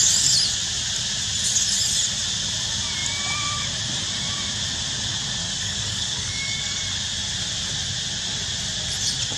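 Steady high-pitched insect chorus, with two short high bursts about half a second and one and a half seconds in, and a few faint short bird whistles.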